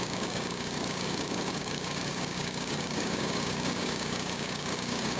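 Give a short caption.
Kemp chipper-shredder running steadily on its small engine while branches are fed into the hopper and shredded; the engine note wavers slightly as the branches go in.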